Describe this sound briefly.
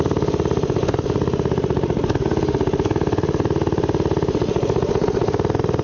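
Minibike's small engine running steadily while being ridden, its pitch wavering a little with the throttle.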